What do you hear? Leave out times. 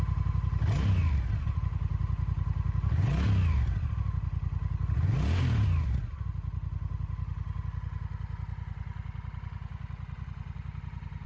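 Honda Rebel 1100 DCT's parallel-twin engine idling steadily.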